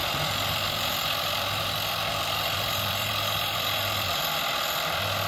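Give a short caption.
Soosan JD-800 hydraulic crawler rock drill boring into rock with dust blowing from the hole.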